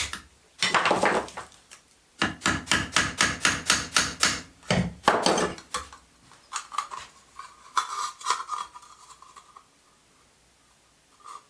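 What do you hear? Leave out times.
Hand tools working a thin copper boiler shell.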